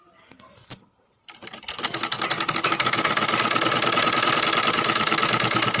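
Black Usha sewing machine stitching a seam through pink fabric. After a few faint handling clicks, it starts up about one and a half seconds in, speeds up over about a second, and then runs in a fast, even ticking of stitches.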